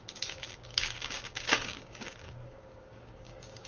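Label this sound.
card pack wrapper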